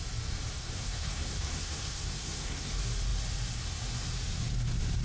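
Steady hissing noise over a low rumble, the rumble growing louder about four and a half seconds in.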